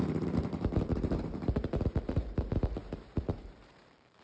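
Rubro Techno V firework cake firing a rapid, dense run of loud bangs. The bangs thin out to scattered reports about three seconds in and die away near the end.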